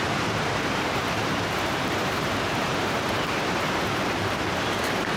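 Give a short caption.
Marinated chicken sizzling on a steel grill grate over a wood campfire.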